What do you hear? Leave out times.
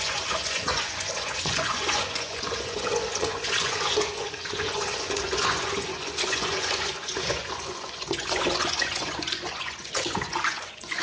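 Tap water running into a stainless steel bowl in a sink while hands scrub and swish pieces of raw turkey neck, splashing.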